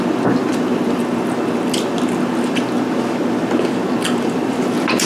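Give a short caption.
Close-up mouth sounds of people eating pizza: scattered wet chewing and lip smacks, a few sharper clicks, over a steady low background hum.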